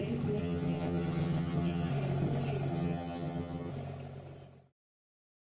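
Dodge Ram diesel race truck running at a low, steady idle as it rolls slowly along, with spectators' voices over it; the sound fades out about four and a half seconds in.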